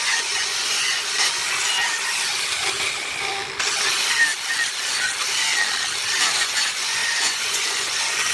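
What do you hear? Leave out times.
Handheld electric angle grinder running at full speed, its disc grinding into carved wood: a steady motor whine over a continuous rasp, the whine wavering a little as the disc bites.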